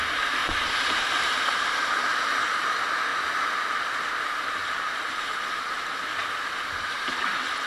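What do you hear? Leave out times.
Whitewater rapid rushing steadily around an open canoe as it runs down through the churning water.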